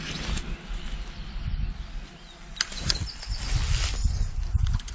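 Outdoor ambience with a low, uneven rumble and a few light clicks and rustles. An insect starts buzzing at the very end.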